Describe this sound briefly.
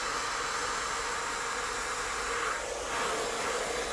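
Hand-held hair dryer with a diffuser attachment running steadily, a continuous blowing hum.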